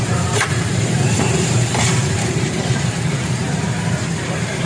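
Two flat metal scrapers clink and scrape on a steel griddle as cooked shawarma chicken is chopped and tossed, with a couple of sharp metal clinks. Under it runs a steady low engine-like rumble.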